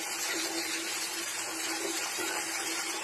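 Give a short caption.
Shower running: a steady hiss of water spray in a tiled shower stall.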